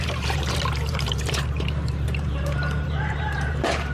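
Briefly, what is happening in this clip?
Hands stirring and rubbing razor clams in water in an aluminium basin to wash out their sand: water swishing and trickling, with shells clicking against each other and the metal.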